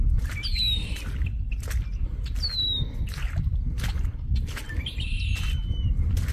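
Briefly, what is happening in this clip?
A bird calling.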